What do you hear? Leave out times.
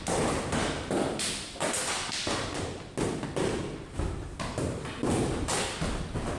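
Weapon-sparring strikes: irregular, rapid thuds and taps as practice weapons hit padded armour and each other, with feet moving on foam mats.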